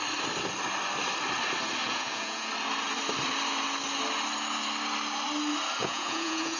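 Steady, loud rushing whir of a small electric motor, with a few light knocks.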